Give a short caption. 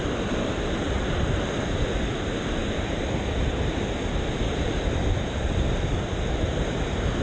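Steady wind rumble on the microphone mixed with surf washing up the shore.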